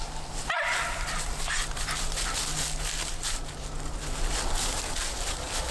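A mountain feist dog gives one short bark about a second in, then dry fallen leaves crunch and rustle as it and the person filming walk through the leaf litter.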